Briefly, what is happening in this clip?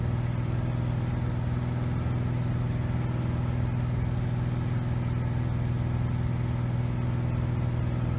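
Cessna 180 Skywagon's six-cylinder piston engine and propeller running steadily in flight, heard from inside the cabin as a loud, even drone with no change in pitch.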